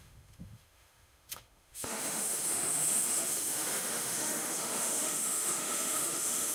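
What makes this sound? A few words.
camp stove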